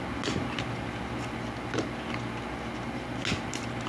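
Trading cards being sorted and set down on a table: sharp light clicks and taps, three louder ones about a second and a half apart, with fainter ones between.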